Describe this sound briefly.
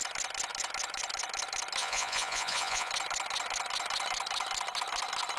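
Small single-cylinder gasoline engine, a replica of Henry Ford's first engine built from iron pipe, running with a fast, even stream of sharp ticks and pops.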